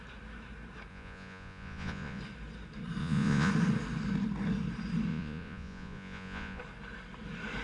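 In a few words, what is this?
ice skates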